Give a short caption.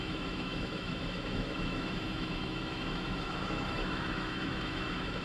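Dafra Super 50cc motorcycle's small engine running steadily at cruising speed, with wind and road noise rushing over the handlebar-mounted microphone.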